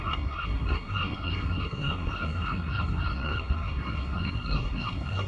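A rapid, even run of short, nasal, downward-sliding calls, about five a second, lasting some five seconds. The calls come from an animal in the park.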